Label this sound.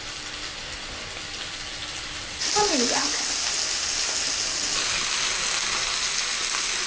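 frying food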